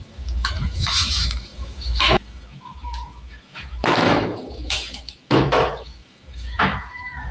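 Hollow plastic knocks and thunks from a homemade PVC-pipe bolt action being handled, the blue pipe bolt sliding and knocking inside the orange pipe barrel. There are a handful of separate knocks, the loudest a sharp thunk about three and a half seconds in.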